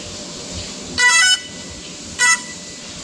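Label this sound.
car horn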